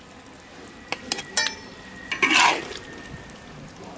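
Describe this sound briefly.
Metal ladle scraping and knocking against a large iron wok, about five scoops, as stewed pumpkin is dished out, with a few small clicks before them.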